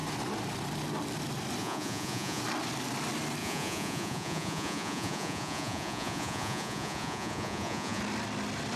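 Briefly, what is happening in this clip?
Dirt-track street stock race cars' engines running at low speed, a steady, loud rumble with wavering pitch.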